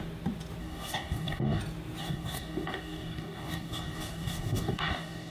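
Chef knife cutting and scraping on a wooden cutting board as it trims leftover skin off a peeled butternut squash: scattered knocks and short scrapes, the loudest about a second in and several more near the end.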